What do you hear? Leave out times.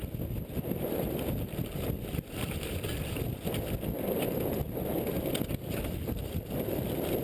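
Steady wind rush on the microphone of a mountain bike descending a loose dirt and gravel track, with tyre noise and scattered knocks and rattles from the bike over rough ground.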